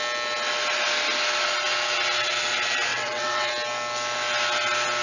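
Corded electric hair clippers buzzing steadily while cutting a head of hair down to a buzz cut. The buzz swells and eases slightly every second or two as the clippers pass over the scalp.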